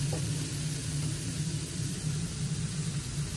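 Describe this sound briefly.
Burger patties sizzling on a grill, a steady hiss over a constant low machine hum, with a few scattered sharp clicks.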